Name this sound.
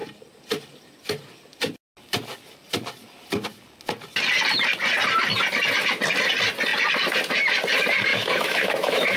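poultry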